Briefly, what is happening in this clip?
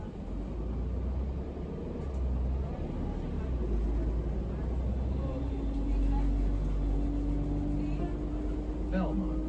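Cabin sound of a 2006 New Flyer D40LF diesel city bus under way.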